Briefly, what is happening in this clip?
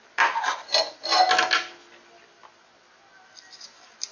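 Short metallic clicks and scraping from small hand tools being handled on a workbench.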